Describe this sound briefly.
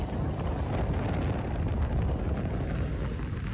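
Wind buffeting the microphone on a moving scooter: a loud, uneven rumble that covers any engine or road sound.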